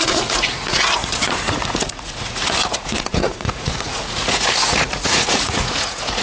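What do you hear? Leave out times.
Rustling and crinkling of a folding kayak's hull skin as a cross frame is worked into its keyhole plates, with scattered clicks and knocks of the frame parts.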